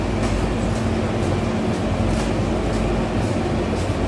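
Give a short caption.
A steady low rumble with a constant hum.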